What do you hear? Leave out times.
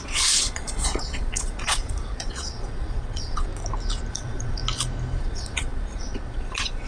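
A person biting and chewing a slice of whole wheat raisin bread spread with strawberry jam: a run of bites and small chewing clicks.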